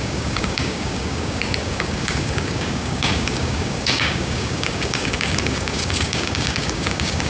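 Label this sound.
plastic tube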